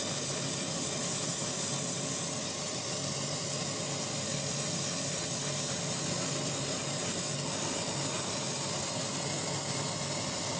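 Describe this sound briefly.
Airbrush spraying paint with a steady hiss, with a steady hum underneath.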